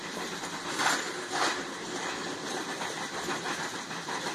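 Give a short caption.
Passenger train running steadily on a steel truss bridge, heard from an open carriage window: a continuous rumble of wheels on rail with scattered sharp clacks from the rail joints.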